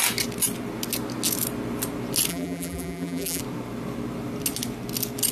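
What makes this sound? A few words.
coins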